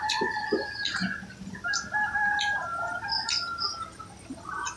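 A rooster crowing twice, faintly, each crow a steady call of just over a second. A few soft clicks are scattered between the crows.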